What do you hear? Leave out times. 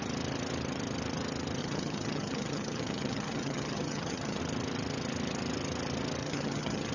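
Small boat engine running under way.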